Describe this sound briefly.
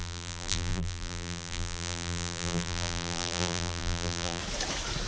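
Wind buffeting an outdoor camera microphone: a steady, loud rumbling rush with scattered small clicks and knocks.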